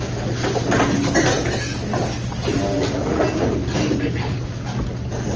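Steady low hum of room noise, with irregular knocks and shuffling, and brief faint voices about halfway through.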